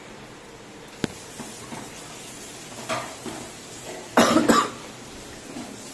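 A person coughing twice in quick succession about halfway through, after a single sharp click; otherwise faint room noise.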